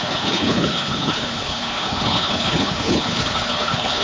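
Airbus A320neo's Pratt & Whitney PW1100G geared turbofan engines running at idle thrust as it taxis, a steady jet hiss with several held tones over an uneven low rumble.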